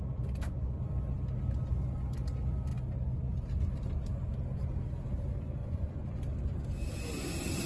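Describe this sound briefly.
Steady low rumble of a vehicle driving along a highway, heard from inside.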